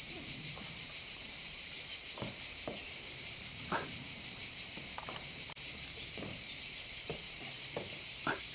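Loud, steady chorus of cicadas: a dense, unbroken high-pitched buzz.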